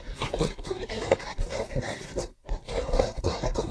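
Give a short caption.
Gorilla vocalising: a rapid, irregular run of gruff grunts and short roars.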